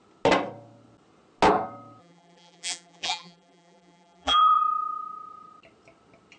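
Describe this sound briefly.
A burst of hissing.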